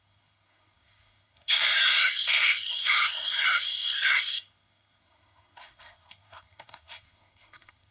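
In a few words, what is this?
toy sound book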